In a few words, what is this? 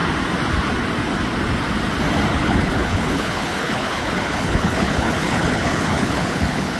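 ocean surf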